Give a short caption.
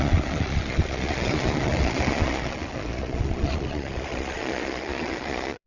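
Small waves breaking and washing up a sandy beach, with wind buffeting the microphone as a low rumble.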